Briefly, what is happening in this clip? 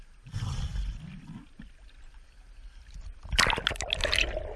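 Muffled underwater sound from a free diver's camera.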